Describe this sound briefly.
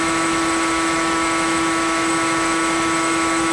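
Electric motor and propeller of a Skywalker FPV plane running at steady cruise throttle, a steady hum over wind hiss.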